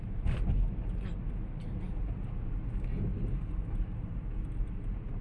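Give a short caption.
Steady low rumble of engine and tyre road noise heard from inside a moving car's cabin.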